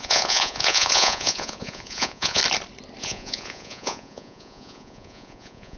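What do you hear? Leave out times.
Foil wrapper of a Panini Select football card pack being torn open and crinkled by hand.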